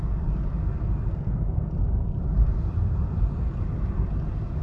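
Steady low rumble of a moving car, engine and tyre noise on the road, heard from inside the cabin.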